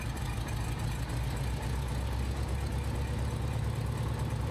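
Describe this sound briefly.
Air-cooled 36-horsepower VW flat-four engine idling steadily with no load.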